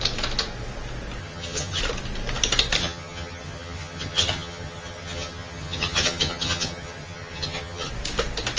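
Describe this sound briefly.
Computer keyboard typing in irregular runs of keystrokes with short pauses between them, over a steady low hum.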